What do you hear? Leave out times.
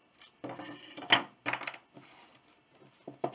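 Small wooden pieces of a piano side piece knocking and clacking against each other and the workbench as they are handled.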